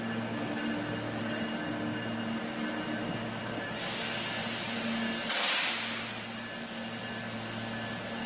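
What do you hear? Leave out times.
RTD A-Line electric commuter train (Hyundai Rotem Silverliner V) standing at the platform, its onboard equipment humming steadily with several constant tones.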